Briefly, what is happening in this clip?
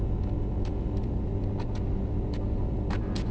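Light, scattered clicks and taps of a screwdriver and wire being worked at the screw terminals of a plastic triple light switch, over a steady low background rumble.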